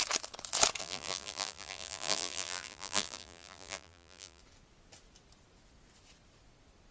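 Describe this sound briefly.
Foil wrapper of a Prizm football card pack being torn open and crinkled by hand.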